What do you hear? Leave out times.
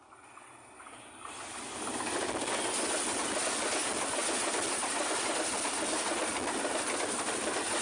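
Express passenger train hauled by a GEU-20 (GE U20C) diesel-electric locomotive passing through at speed.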